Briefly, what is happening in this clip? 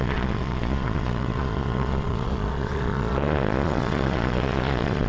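A dinghy's outboard motor running steadily under way.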